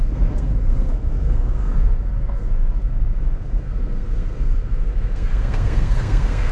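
Toyota Tacoma pickup driving slowly over a rough, wet dirt road, heard from inside the cab: a steady low engine and road rumble. About five and a half seconds in, a hissing wash joins it as the tyres roll through mud and puddles.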